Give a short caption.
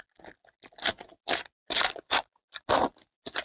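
Foil trading-card pack crinkling and tearing open in the hands, in a string of short crackly bursts.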